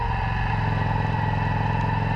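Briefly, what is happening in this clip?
Victory Octane's V-twin engine through an aftermarket exhaust, heard on the move.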